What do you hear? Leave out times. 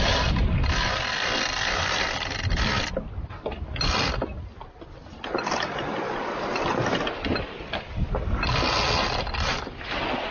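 Ratcheting and clicking of a sailboat's deck gear, a sheet winch and line blocks, as lines are worked, in uneven bursts with wind and sea rush between them.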